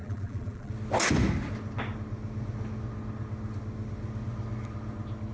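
A 3-wood swung at a teed golf ball: a short swish about a second in that ends in a sharp crack as the clubhead strikes the ball, then a faint knock moments later as the ball hits the simulator screen. A steady low hum runs underneath.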